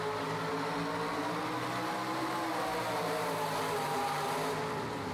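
Pulling truck's engine running hard at high revs under load during a pull, its pitch wavering slightly; the sound eases off near the end.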